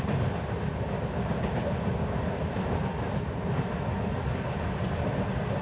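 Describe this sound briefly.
LHB passenger coaches running at speed on the track, heard from on board: a steady rumble and rush of wheels on rail.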